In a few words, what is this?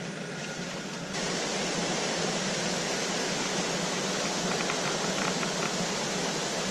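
fan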